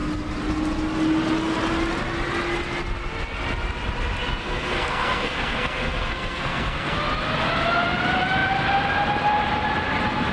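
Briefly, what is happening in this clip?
Boeing 777-200's Pratt & Whitney PW4000 turbofans spooling up to takeoff thrust.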